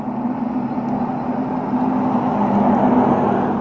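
BMW i4 M50 electric car driving by: tyre noise with a steady low hum, gradually growing louder as the car comes nearer.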